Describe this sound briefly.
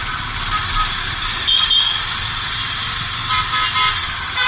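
Several vehicle horns toot in busy town traffic over the steady engine and road noise of a moving motorcycle.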